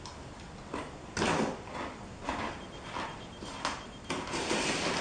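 Crunching and snack-packet rustling as a person eats Pretzel Goldfish crackers, in a string of short, uneven crunches and crinkles.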